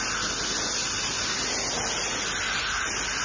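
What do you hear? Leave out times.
Water spraying from a hose nozzle onto an air-conditioner coil's aluminium fins, a steady hiss.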